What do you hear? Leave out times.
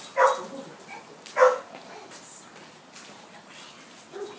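A small dog barking.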